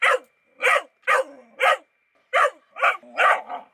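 A dog barking in a run of loud, high yelps, about eight in four seconds, some bending in pitch like a wolf's yapping.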